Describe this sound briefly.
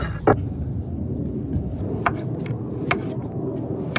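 A cleaver chopping onion on a wooden cutting board: irregular sharp knocks of the blade striking the board.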